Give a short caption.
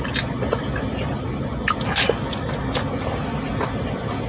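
Close-up wet chewing and mouth sounds of a person eating tacos, with scattered sharp clicks and crunches, over a steady low hum.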